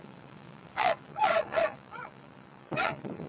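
Two 16-week-old mastiff puppies singing together in short, high, yelping barks that come in quick clusters of two to four, separated by pauses of about a second.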